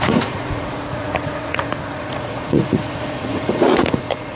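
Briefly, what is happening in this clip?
Handling noise from a smartphone being picked up and repositioned.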